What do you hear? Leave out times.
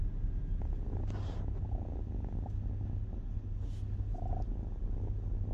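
Kitten purring steadily, with a few short crisp crunches as she bites pieces of dry kibble.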